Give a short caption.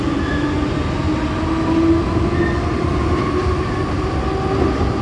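MTR M-Train metro car heard from inside, pulling away.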